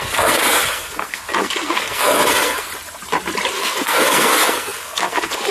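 Water sloshed and splashing as a bucket is dipped into a shallow muddy pool and flung out, bucketful after bucketful, with a splash about every one to two seconds.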